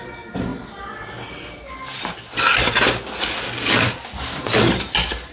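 Pencil rubbing on a wooden board as a design is drawn, with several louder scrapes and knocks in the second half as the board and a plastic protractor are shifted about.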